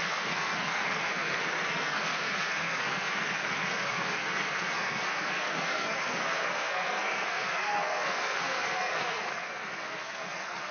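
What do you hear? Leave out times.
A chamber of parliament members applauding steadily after a speech, with voices calling out under the clapping.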